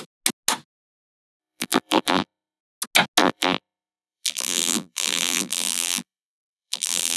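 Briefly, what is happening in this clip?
Magnetic balls snapping together in sharp single clicks and quick little runs of clicks.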